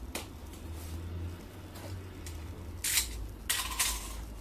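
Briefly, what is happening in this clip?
Large cardboard box being handled and shifted on a table: light scrapes, taps and rustles.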